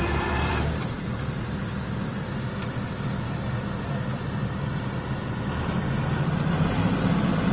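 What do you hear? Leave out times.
Sanman 6000 tractor's diesel engine running steadily under load while it pulls a tine cultivator through the soil.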